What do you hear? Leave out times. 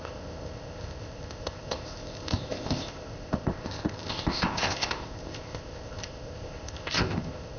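Chef's knife cutting a slab of bacon into chunks on a wooden cutting board: irregular knocks of the blade meeting the board, with the rasp of the blade sawing through the meat and rind between them.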